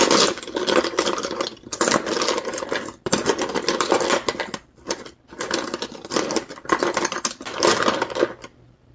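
A hand rummaging through a clear plastic case of paintbrushes, the brush handles rattling and clicking against one another and against the case. The clattering comes in several bursts with short pauses between them.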